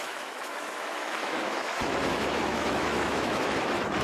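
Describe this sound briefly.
Vintage Vespa VBB scooter's two-stroke engine pulling away from a stop, its pitch climbing in several rises as it goes up through the gears.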